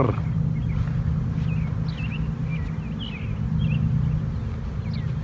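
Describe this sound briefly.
Steady low hum of a honey bee swarm buzzing in the air around a hive box as the bees settle into it.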